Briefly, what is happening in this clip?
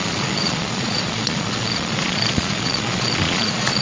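Insects chirping in a steady, evenly repeating high pulse.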